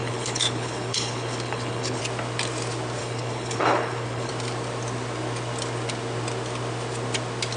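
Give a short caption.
Flight Miniatures snap-together plastic model parts being handled and pushed together: scattered light clicks and taps of hard plastic.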